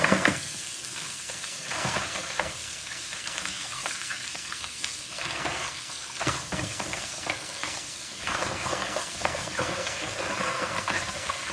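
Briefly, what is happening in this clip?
Kitchen tap running into a plastic bowl of crab legs in a stainless steel sink while hands rinse them.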